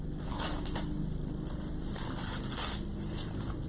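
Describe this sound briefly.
Pages of a Bible being leafed through, with a few soft paper rustles, over a steady low background hum.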